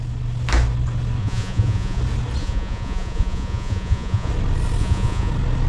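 Steady low hum of a ship's machinery below decks. Footfalls on steel stair treads ring through it, with one sharp knock about a second in and a few fainter steps after.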